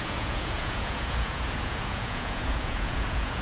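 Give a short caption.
Steady outdoor city background noise.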